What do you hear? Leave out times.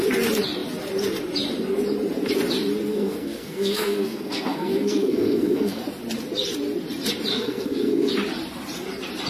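A flock of domestic pigeons cooing together, many low burbling coos overlapping without a break, with scattered sharp clicks throughout.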